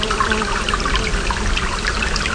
SBG, Salts del Rec de la Tuta - Torrente
Tarde calurosa en el torrente. Varias libélulas sobrevuelan su curso de arriba abajo, produciendo un leve zumbido al cruzar.
St Bartomeu del Grau, Spain, 14 August